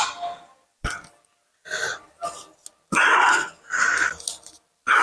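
A man breathing hard and exhaling forcefully through a set of dumbbell presses, about one breath a second, the loudest a little past the middle: breathing under the effort of the lift. A short knock comes a little after half a second in.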